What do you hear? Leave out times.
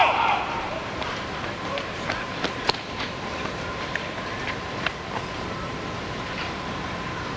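Indoor tennis arena between points.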